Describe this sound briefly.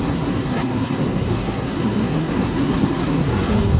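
Steady engine rumble and airflow hiss inside the cabin of a Boeing 707-300 taxiing.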